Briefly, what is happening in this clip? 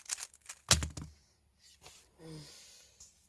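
Plastic 3x3 speed cube being turned by hand: irregular bursts of clicking, clacking turns, with a few louder clacks carrying a dull thump against the mat.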